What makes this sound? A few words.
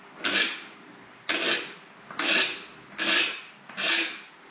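knife scraping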